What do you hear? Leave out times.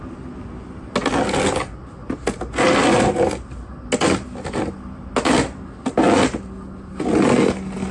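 Plastic snow shovel scraping and scooping packed snow and ice, in about a dozen irregular strokes of differing length.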